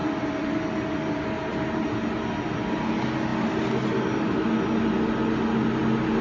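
Steady machine hum of a powered-up Hitachi Seiki NR15 CNC turning center, idling with no cutting, several steady tones held throughout.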